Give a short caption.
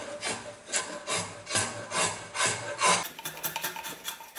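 A Peugeot Frères drawknife shaving very dry, hard wood from a branch held in a vise.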